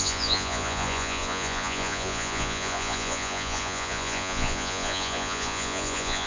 Walhain, Belgique - The river Orne
Recording of the river Orne, in a pastoral scenery. Confluence with the Sart stream. Nervous troglodyte in the trees. Recorded with Lu-Hd binaural microphones.
Walhain, Belgium, 10 April, 16:20